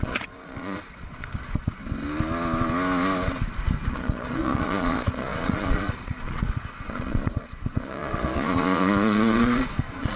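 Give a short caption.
GasGas EC 300 two-stroke enduro motorcycle engine revving up and easing off over and over as it is ridden over rough ground. The pitch climbs with each burst of throttle and falls back, with a couple of sharp knocks from the bike over bumps.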